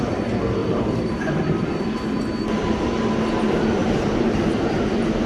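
New York City 7-line subway train running in the station: a loud, steady rumble, with a thin high wheel squeal held through the first half.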